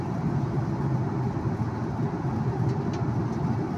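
Steady cabin noise of a jet airliner in cruise, heard inside the cabin: an even, low-pitched drone of engines and rushing air.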